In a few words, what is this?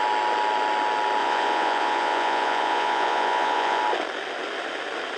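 EAS alert tone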